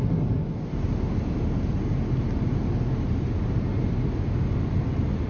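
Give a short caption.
Steady cabin roar of a Boeing 777-200ER in cruise, engine and airflow noise heard from inside the cabin.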